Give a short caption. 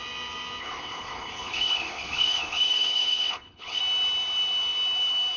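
Cordless drill boring through a thin metal strap.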